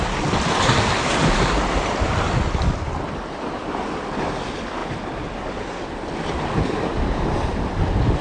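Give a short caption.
Sea surf washing on the shore, with wind buffeting the microphone as a low rumble.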